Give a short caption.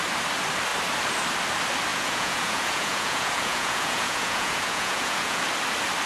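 Shallow stream running over rocks and small riffles: a steady, even rushing of water with no breaks.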